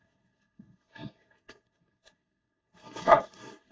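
A few faint rustles and sharp clicks, then a short, loud animal call about three seconds in.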